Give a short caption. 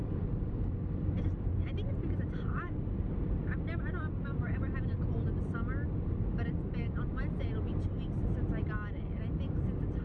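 Steady road and engine noise inside the cabin of a car driving on a highway, a constant low rumble under a woman's talking.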